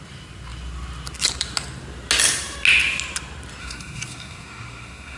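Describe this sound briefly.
Hands squeezing and pressing slime, making sticky clicks and crackles.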